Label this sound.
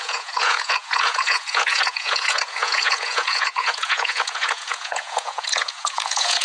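chewing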